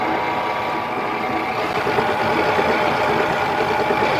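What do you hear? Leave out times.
Mini lathe running with a steady motor-and-gear whine while a boring bar cuts a counterbore in a spinning 6061 aluminium pulley blank.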